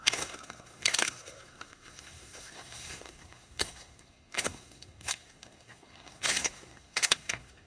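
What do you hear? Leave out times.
Weeds pulled up by hand: irregular sharp rustles and snaps of dry stems and roots tearing out of the soil. A rooster crows faintly a few times.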